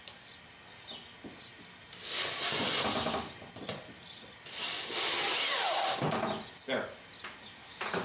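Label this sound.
power drill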